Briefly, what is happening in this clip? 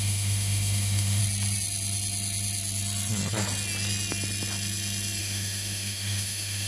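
Washing machine universal motor running slowly at its lowest regulated speed under a TDA1085C speed controller, with a steady hum.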